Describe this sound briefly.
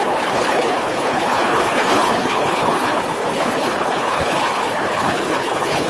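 Freight train passing.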